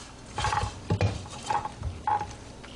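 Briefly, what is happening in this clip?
Scattered clinks and knocks of metal kitchenware, some with a short metallic ring, as the cooked chicken is handled out of the cooker's pot.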